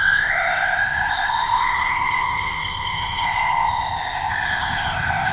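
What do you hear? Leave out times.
Fire-truck siren sound played loud through Wetsounds boat speakers.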